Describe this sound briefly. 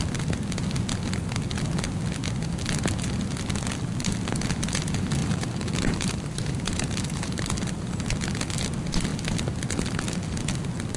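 Firewood burning in a fireplace: irregular crackles and pops from the logs over a low, steady rush of flame.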